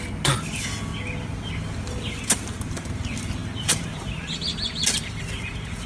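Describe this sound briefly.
Scattered sharp knocks of a digging tool striking soil and roots, about eight blows spread irregularly, over a low steady rumble.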